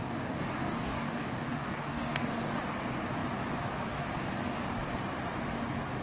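Steady low rumble of vehicle noise with a faint hum running under it, and a single sharp tick about two seconds in.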